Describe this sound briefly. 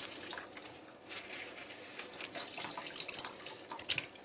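Wet floral foam soaked in soapy water being squeezed and crushed by hand: waves of squelching and fine crackling as the foam crumbles.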